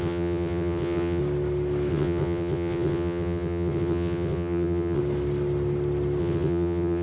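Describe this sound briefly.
Motor boat engine running steadily at cruising speed, one constant droning pitch that does not change, with water rushing along the hull.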